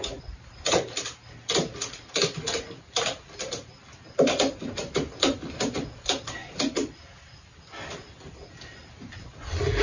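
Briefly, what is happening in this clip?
A string of sharp knocks and clatters as a red gasoline chainsaw is handled on a pile of wood slabs.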